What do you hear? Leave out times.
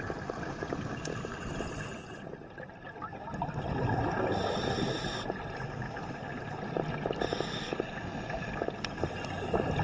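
Scuba diver breathing through a regulator underwater.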